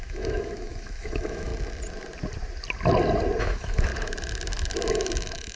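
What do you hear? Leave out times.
Bottlenose dolphins whistling underwater.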